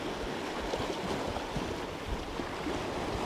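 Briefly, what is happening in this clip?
Sea waves washing in and breaking over shoreline rocks.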